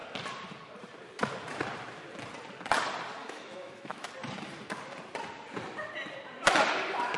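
Badminton rackets striking a shuttlecock during a doubles rally, sharp cracks that ring on in the echo of a large sports hall. Softer hits fall between the loud ones, and the loudest strike comes near the end.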